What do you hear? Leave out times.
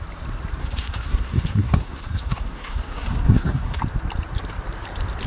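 Water trickling from a drinking-fountain spout as a Doberman laps at the stream.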